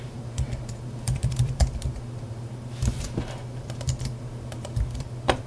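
Typing on a computer keyboard: scattered key clicks at an irregular pace over a steady low hum.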